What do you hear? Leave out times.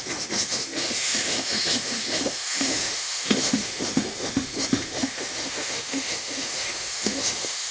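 Vegetable sabzi sizzling in a metal kadhai over a wood fire while it is stirred with a spatula.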